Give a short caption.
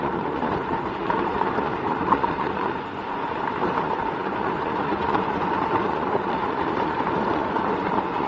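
Onewheel XR electric board riding a gravel trail: the steady whine of its hub motor over the crunch of the tyre rolling on gravel, with scattered sharp ticks of stones.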